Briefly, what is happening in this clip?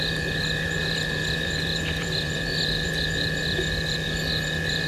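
Night insect chorus.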